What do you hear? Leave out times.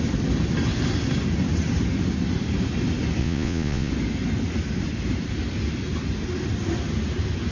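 CSX freight train cars rolling past on the rails, a steady low rumble of wheels on track.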